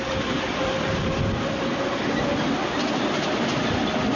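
Ride-on miniature railway train hauled by a BR class 31 miniature locomotive running along the track: a steady rumble of wheels on rail, with a thin steady whine that rises slightly about three seconds in.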